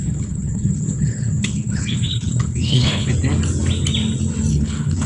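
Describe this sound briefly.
Birds chirping in short calls that come several times at irregular intervals, over a steady low rumble and a thin steady high-pitched whine.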